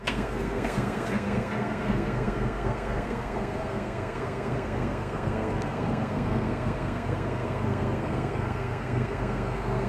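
Steady low mechanical rumble and hum inside a Ferris wheel gondola as the wheel turns, with a few light clicks about half a second in.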